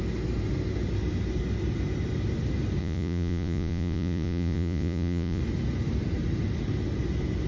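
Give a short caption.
Cabin noise of a Boeing 737-800 on approach, heard near the wing: a steady, loud rumble of its CFM56-7B turbofan engines and rushing air.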